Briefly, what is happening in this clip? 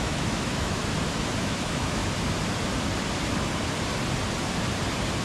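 Waterfall in full flow, pouring over stepped rock ledges into a pool and heard close up: a loud, steady rush of water.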